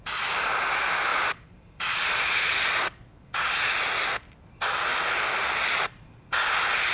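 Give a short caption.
Airbrush spraying paint onto a crankbait in repeated passes.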